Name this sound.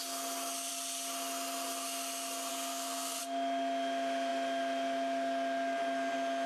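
vacuum cleaner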